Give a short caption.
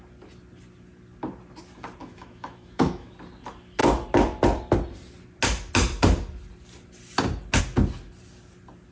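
Sharp knocks and thumps as hands press and tap a new window weatherstrip molding down onto a 2009 Honda Civic door's top edge, seating its clips.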